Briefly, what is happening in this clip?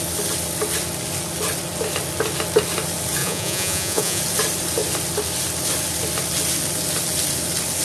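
Cooked rice sizzling in ghee in a non-stick frying pan while a wooden spatula stirs and turns it, with many soft scraping clicks.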